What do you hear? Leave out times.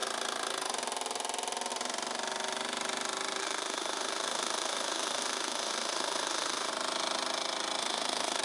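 Small steam engine of a Krick Anna model steam launch running fast and steady on its boiler's steam, a continuous rapid mechanical clatter: really pumping away.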